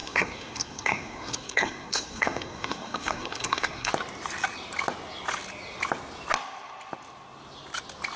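Rubber primer bulb on the carburettor of a Vito VIR43E 43 cc two-stroke brushcutter being pressed by thumb again and again, a short click and squeak with each press, roughly one to two a second, priming fuel for a cold start. One sharper click stands out about six and a half seconds in.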